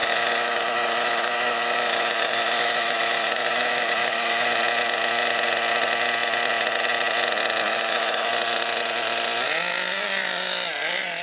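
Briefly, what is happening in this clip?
Redcat Earthquake 3.5's .21 nitro engine idling with a steady, high-pitched buzz.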